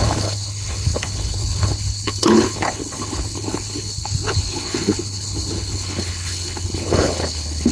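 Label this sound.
cattle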